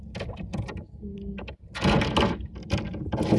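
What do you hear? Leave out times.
Wet nylon gillnet being hauled in hand over hand across the side of a small wooden boat: irregular rustling and scraping of the mesh, with water dripping and sharp knocks against the hull, swelling in louder bursts as armfuls of net come aboard.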